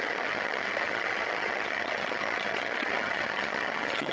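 River current flowing steadily around a wading angler, with a few sharp clicks, the loudest near the end.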